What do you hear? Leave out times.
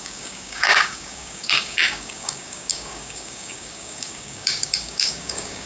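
Clear plastic blister tray handled and a KeySmart aluminium key organizer lifted out and turned over in the hands: scattered light clicks and taps of plastic and metal.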